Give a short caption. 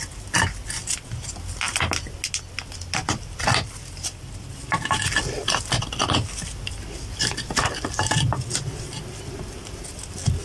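Twisted fibre cord being wound and cinched tight around a bone blade by hand.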